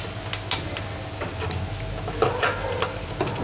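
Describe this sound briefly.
Irregular light clicks and taps from small parts being handled as a faulty capacitor is fitted to a TV power-supply board, over a faint steady hum.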